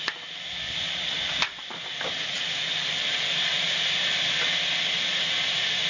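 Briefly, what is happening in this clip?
Double-head circular cutting saw for pallet stringers running with a steady high whine and a low hum.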